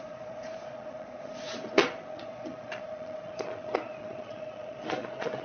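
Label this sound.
knocks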